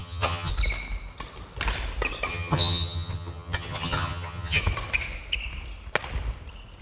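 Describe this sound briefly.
Badminton rally on a wooden sports-hall floor: sharp racket strikes on the shuttlecock, shoes squeaking and feet thudding on the court.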